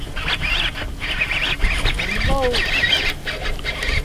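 Baitcasting reel being cranked while a hooked fish is brought in: a steady whirring with many small clicks. About halfway through there is one short rising call.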